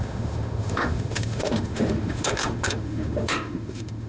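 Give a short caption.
Keys on a ring hanging from the ignition of a 1939 Ford 9N tractor jangle and click against the dash.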